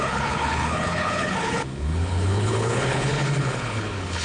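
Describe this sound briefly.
Police two-tone siren (Martinshorn) alternating steadily between two pitches, over car engines revving.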